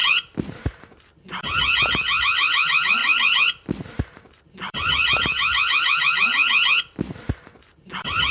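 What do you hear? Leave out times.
Indoor electric doorbell ringing over and over.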